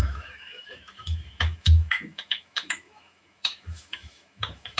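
Irregular clicks and soft knocks of typing on a computer keyboard, a few keystrokes landing with a low thump.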